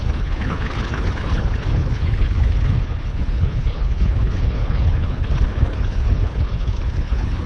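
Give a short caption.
Wind noise on the microphone over the rumble of mountain bike tyres rolling fast on a dry dirt trail, with scattered clicks and rattles from the bike.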